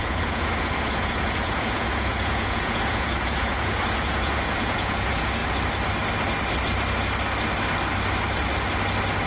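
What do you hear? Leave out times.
Heavy crane engine idling steadily, a low rumble that holds level throughout.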